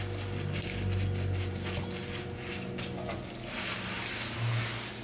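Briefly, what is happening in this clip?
Brown paper towel crinkling and rustling as it is pressed and rubbed over the skin of a raw, scored sheepshead to pat it dry before frying.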